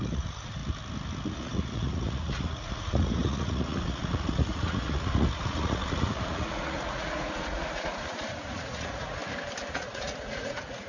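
Kubota M6040SU tractor's diesel engine running under load as it pulls a disc plough through dry paddy soil. The low engine sound is strong at first and weakens about halfway through.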